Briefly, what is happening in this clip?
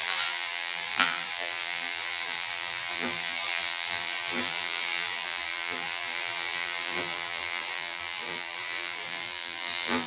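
Rice with curd sizzling in a hot non-stick pan on a gas stove while it is stirred with a spatula.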